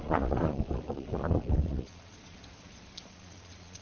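Rain falling on a wet corrugated greenhouse roof, patchy and louder for the first two seconds. It then turns faint, with a steady low hum and a few single drip ticks.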